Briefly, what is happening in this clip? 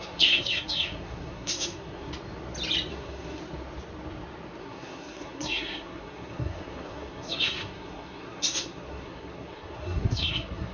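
Small pet parrots chirping.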